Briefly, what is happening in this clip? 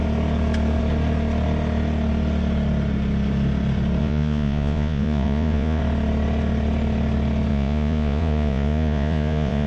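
Off-road vehicle engine running steadily as it drives along a rough dirt track, heard from inside the cabin.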